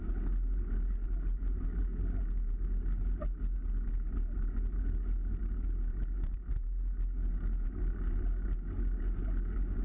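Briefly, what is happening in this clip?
Steady road and wind noise of travel along a road, strongest in the low end and unbroken throughout.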